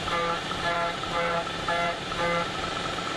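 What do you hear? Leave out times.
DIY CNC milling machine cutting 21MnCr5 steel with an end mill.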